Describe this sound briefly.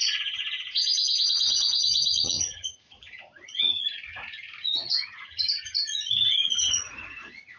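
Caged canaries singing: a run of varied chirps and whistled notes from several birds at once, with fast rolling trills of rapidly repeated notes.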